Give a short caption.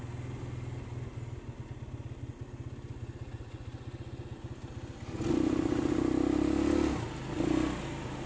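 A small motorbike running with a steady low rumble as it is ridden across rough grass.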